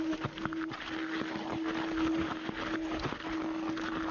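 Mountain bike riding down a rough trail: tyre and wind noise with many short rattling knocks from bumps, over a steady hum that breaks off briefly a few times.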